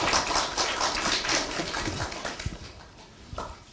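Audience applauding; the clapping dies away about three seconds in.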